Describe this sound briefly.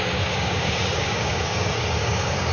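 Boeing 737-800's CFM56-7B jet engines during the take-off run.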